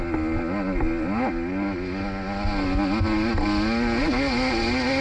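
Small-bore two-stroke enduro dirt bike engine running under throttle, seen from the rider's helmet: its pitch dips and climbs again about a second in, holds steady, then drops away near the end. Low thumps and wind buffeting on the helmet microphone run underneath.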